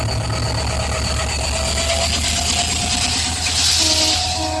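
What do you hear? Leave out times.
EMD GT-22CW diesel locomotive pulling away under power, its two-stroke diesel engine giving a loud, pulsing low rumble with a steady high whine.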